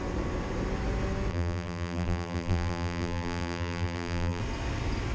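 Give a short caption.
Race car engine heard from inside the stripped, roll-caged cabin at racing speed, its pitch climbing repeatedly as it accelerates through the revs, over loud road and drivetrain noise.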